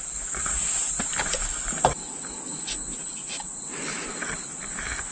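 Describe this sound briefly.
Insects chirping steadily at a high pitch, with a few light knocks.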